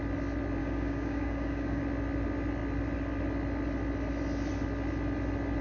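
Steady mechanical hum with a strong low held tone and fainter higher tones over a noise bed; a faint brief hiss about four and a half seconds in.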